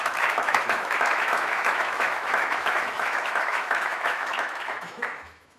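Audience and panel applauding, a dense spell of clapping that fades out near the end.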